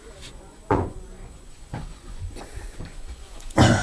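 A few light knocks and bumps with rustling handling noise, as of equipment and cables being moved around, the loudest knock near the end.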